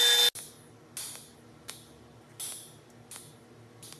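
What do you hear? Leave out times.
TIG welding arc tacking thin metal strips.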